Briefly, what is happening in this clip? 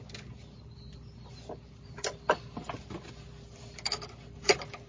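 Hand tools clicking and clinking against metal in irregular bursts while bolts at the top of a motorcycle's front forks are handled and checked.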